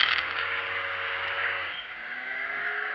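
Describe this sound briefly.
Jeep engine revving under load in a few rising and falling surges as a tow strap pulls taut in a recovery through muddy water, over a steady rushing noise.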